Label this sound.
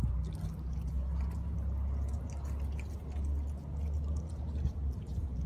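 dog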